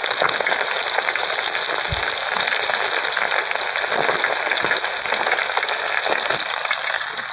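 Fish pieces deep-frying in a wide pan of hot oil: a steady sizzle with many small pops and crackles.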